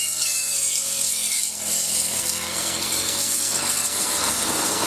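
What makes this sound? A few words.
brushcutter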